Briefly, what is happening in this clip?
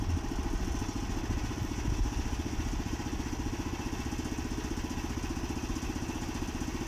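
Small gasoline engine of a portable bandsaw mill running steadily.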